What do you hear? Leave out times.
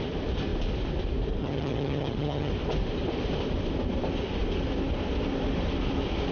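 Locomotive-hauled passenger train running, heard from an open coach window: a steady rumble of wheels and engine.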